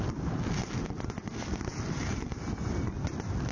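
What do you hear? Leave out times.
Large fireworks display: shells bursting in a loud, dense barrage of many overlapping bangs and crackles.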